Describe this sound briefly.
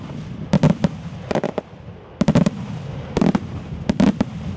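Daytime aerial fireworks.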